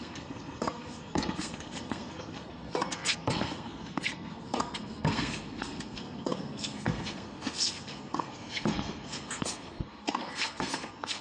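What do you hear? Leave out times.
Tennis ball rallied against a practice wall: sharp pops of the racket striking the ball, the ball smacking the wall and bouncing on the hard court.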